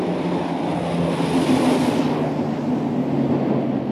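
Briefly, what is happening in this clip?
Steady drone of the engines of a formation of military transport aircraft flying over.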